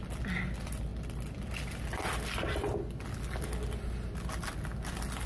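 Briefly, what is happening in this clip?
Clear plastic packaging bag crinkling as it is handled and opened.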